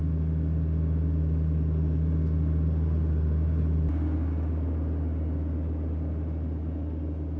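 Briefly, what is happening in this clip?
Compact cab tractor's engine running at a steady pitch with a low drone.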